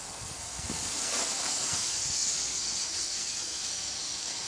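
Small Weco 'Geisterlicht' red Bengal light burning with a steady, loud hiss as it throws off sparks.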